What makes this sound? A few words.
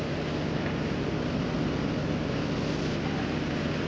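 diesel engine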